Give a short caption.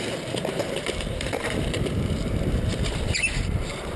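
Skateboard wheels rolling over smooth concrete, broken again and again by sharp clacks of the board striking the ground.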